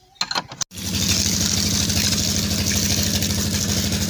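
A few sharp taps of a hand-held stone on a bolt, then, about a second in, a steady pumping engine or motor running with a low hum while water gushes and splashes from its outlet pipe.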